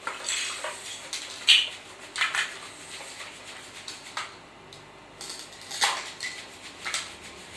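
Plastic toy pieces knocking and clicking against each other and the wooden floor as they are handled, in short irregular clacks about a second apart.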